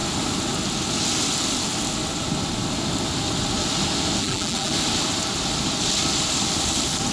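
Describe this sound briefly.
Ocean surf breaking and washing up the sand.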